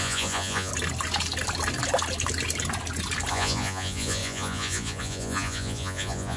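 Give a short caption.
Panasonic NA-FD10X1HRM top-load washing machine in its wash cycle.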